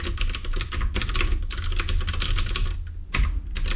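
Typing on a computer keyboard: a quick run of keystrokes that pauses briefly near the end, followed by a single key click.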